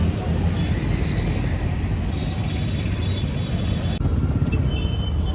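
Steady road traffic noise of a busy city street, with a low rumble at the start. The sound shifts abruptly about four seconds in.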